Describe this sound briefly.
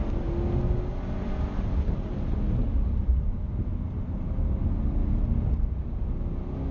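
Chevrolet Camaro Z/28's 7.0-litre LS7 V8 heard from inside the cabin at speed on track, its pitch climbing and dropping again and again as it accelerates, shifts and slows. Heavy low road rumble and wind noise run underneath.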